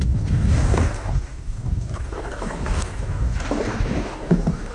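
Canoe paddling on a river: paddle strokes and water sounds against the hull, with a low wind rumble on the microphone that is strongest in the first couple of seconds.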